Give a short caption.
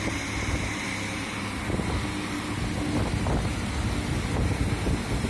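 A flatbed tow truck's engine idling steadily, with gusty wind rumbling on the microphone and a few short knocks.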